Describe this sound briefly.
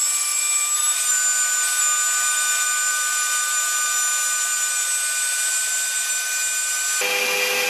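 Bosch plunge router with a 14-degree dovetail bit running steadily at speed while cutting a groove in MDF, a constant motor whine over the cutting noise.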